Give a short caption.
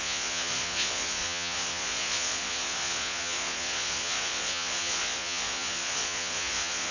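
Steady rainfall.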